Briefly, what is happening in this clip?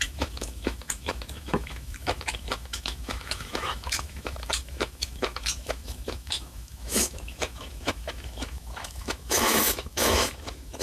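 Close-miked chewing and slurping of ramen noodles: many small wet mouth clicks, with a few louder slurps.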